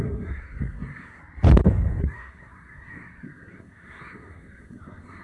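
A flock of crows cawing continuously, many calls overlapping. Two loud rushes of noise, one at the very start and one about one and a half seconds in, briefly drown them out.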